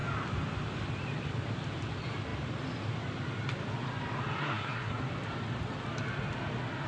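Fire burning in a chulha under a karahi: a steady low rumble and hiss, with two sharp crackles.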